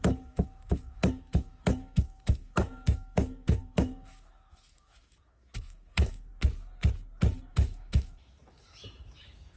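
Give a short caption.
Cleaver chopping raw meat on a thick wooden log chopping block.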